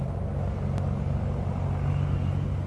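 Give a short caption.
Steady low engine hum with a rumble underneath, holding at an even level throughout.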